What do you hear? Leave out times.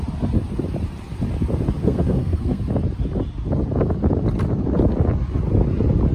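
Wind buffeting a handheld phone microphone.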